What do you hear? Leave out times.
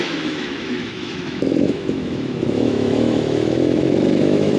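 Enduro dirt bike riding past a few times, its engine revving up and down so the pitch keeps rising and falling, loudest as it passes close.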